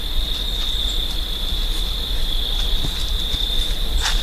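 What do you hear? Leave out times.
Steady insect chorus: one unbroken high-pitched trill, over a low rumble.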